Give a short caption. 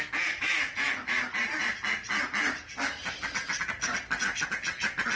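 Domestic ducks quacking.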